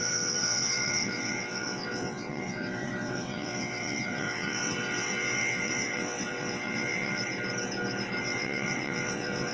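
Small CNC lathe running a turning pass on white plastic bar stock: a steady motor whine with a high, faintly pulsing hiss from the cut.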